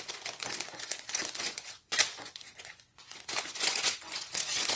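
Plastic packaging crinkling as it is handled, in a near-continuous crackle that drops out briefly about two seconds in and again around three seconds in.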